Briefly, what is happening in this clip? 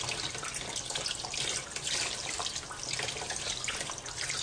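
Cold water running steadily from a kitchen faucet, splashing over an etched aluminum enclosure and into a plastic tub of rinse water, washing off ferric chloride etchant.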